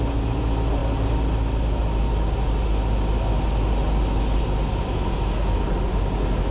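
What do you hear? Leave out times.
Light aircraft's piston engine and propeller droning steadily in the cockpit on final approach.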